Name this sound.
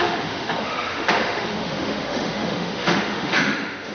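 weight machine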